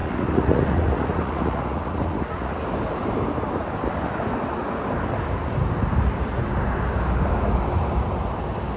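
Wind buffeting the microphone outdoors: a gusty low rumble that swells about half a second in and again later.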